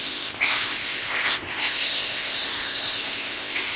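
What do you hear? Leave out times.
Wood lathe running with a steady hum while sandpaper is pressed against the spinning colored-pencil-and-epoxy bowl, giving a loud, even sanding hiss.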